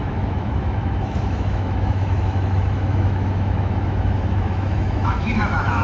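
E235 series electric commuter train moving slowly along the platform, a steady low running hum.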